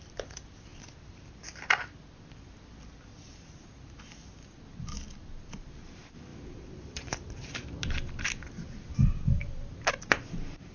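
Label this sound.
makeup container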